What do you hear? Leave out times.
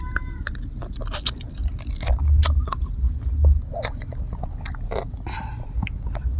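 Close-miked biting and chewing of grilled duck, with crisp crunches and wet mouth clicks over a soft rhythmic thud of the chewing.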